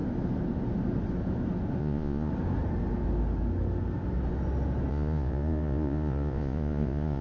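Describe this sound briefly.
KiHa E130 diesel railcar running steadily, heard from inside the passenger cabin: engine drone and the rumble of wheels on the rails.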